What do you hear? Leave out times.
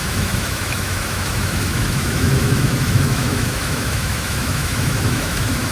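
Steady rain falling, with distant thunder rumbling low underneath and swelling several times.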